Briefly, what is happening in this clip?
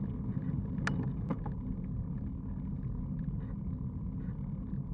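Steady low rumble of wind and road vibration on a camera mounted on a riding road bike's handlebars, with a few sharp clicks.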